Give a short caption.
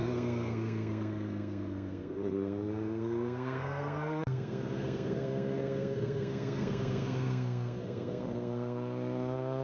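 Motorcycle engines taking a hairpin bend, one pass after another: each engine's pitch falls as the rider rolls off into the curve and rises again as he accelerates out.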